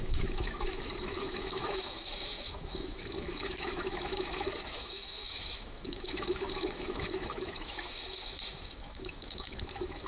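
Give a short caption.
Scuba diver breathing through a regulator underwater.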